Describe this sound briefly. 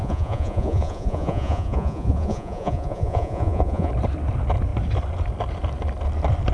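Skateboard wheels rolling on a concrete sidewalk: a steady low rumble with sharp clacks as the wheels cross the joints between slabs, and wind buffeting the microphone.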